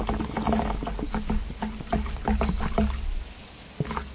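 Water pouring from a large plastic bottle into a plastic fermentation bucket of foamy wort, splashing irregularly; the pour eases after about three seconds.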